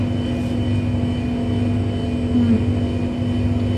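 A steady machine hum with several steady whining tones, like a kitchen appliance motor running. A short low murmur comes partway through.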